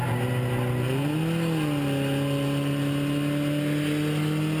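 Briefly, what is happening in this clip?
Mini stock race car's four-cylinder engine at racing speed, heard from inside the cabin. It is held at high revs down the straights.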